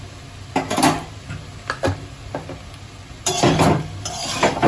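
A spatula stirring and scraping a thick curry in a cooking pan: single scrapes and clinks about a second and two seconds in, then a denser run of scraping strokes from about three and a half seconds.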